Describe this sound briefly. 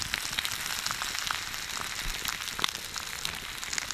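Pig intestines sizzling on a hot stone slab over a wood fire, a steady hiss with many sharp crackles.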